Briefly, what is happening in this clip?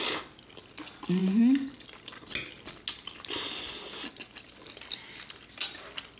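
A fork clicking lightly and repeatedly against a plate.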